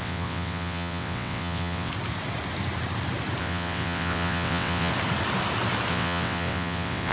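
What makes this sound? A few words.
stream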